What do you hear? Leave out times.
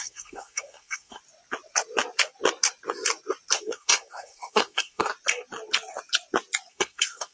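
Close-miked chewing of crisp food, starting with a potato chip.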